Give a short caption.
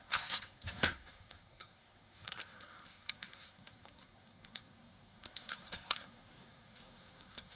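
Scattered small plastic clicks and taps from handling a personal cassette player and opening its battery compartment.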